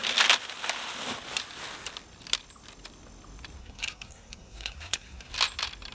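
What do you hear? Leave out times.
Tent pole sections clinking and clicking as shock-corded poles are unfolded and snapped together.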